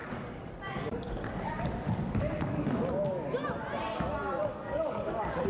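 A basketball bouncing on a hardwood gym floor during live play, with players' and spectators' voices throughout.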